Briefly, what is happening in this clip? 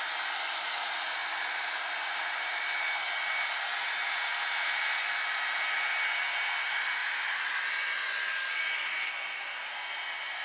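Revlon One Step hot-air brush dryer running steadily, a loud blowing hiss with a thin high motor whine.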